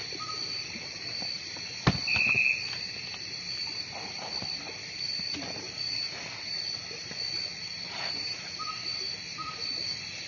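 Night insect chorus: crickets and other insects trilling steadily at several high pitches over a soft hiss, with a single sharp knock about two seconds in and a few brief faint chirps.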